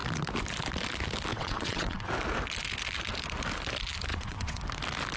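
Plastic snack bag crinkling and rustling in the hand as cashews are shaken out of it, with many small irregular crackles, over a steady low rumble of wind on the microphone.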